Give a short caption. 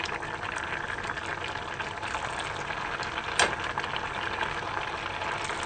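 A pot of brown-stew gravy with chicken gizzards bubbling and sputtering on medium-high heat as it thickens.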